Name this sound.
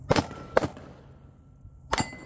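pistol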